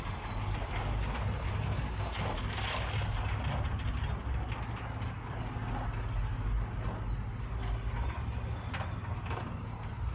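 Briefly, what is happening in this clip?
Diesel engine of heavy earthmoving machinery running steadily, with scattered clanks and scrapes of metal on stone.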